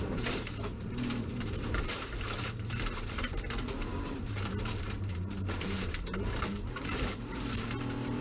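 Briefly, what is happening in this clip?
BMW 325 rally car's straight-six engine heard from inside the cabin, revving hard on a gravel stage, its pitch climbing and dropping as it is shifted through the gears. Gravel spray and stones rattle against the underside throughout.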